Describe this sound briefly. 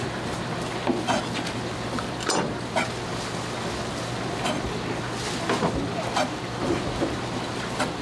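Knives chopping sundae (Korean blood sausage) on cutting boards: repeated, irregular knocks of the blades striking the boards, over a busy background din.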